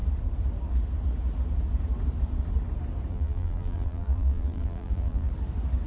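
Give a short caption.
Steady deep rumble of a vehicle under way, with no separate knocks or changes.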